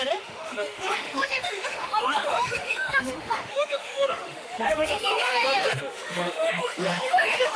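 A crowd chatters, many voices talking over one another at once, with no single speaker standing out.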